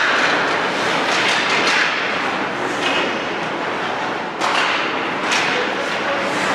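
Ice hockey practice: skates scraping and carving across the ice in a steady hiss, with two sharp knocks of pucks and sticks on the ice and boards about two-thirds of the way through.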